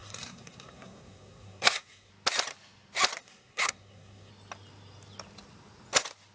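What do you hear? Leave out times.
AfterMath Kirinex M4-style airsoft rifle firing single shots on semi-automatic.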